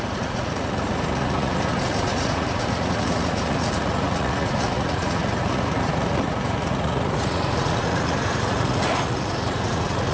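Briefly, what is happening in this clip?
Engine of a pallet-fork machine running steadily while its hydraulic forks are lowered.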